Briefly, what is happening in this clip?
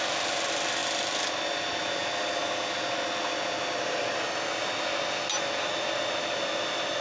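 Record Power Coronet Herald wood lathe running with a steady hum.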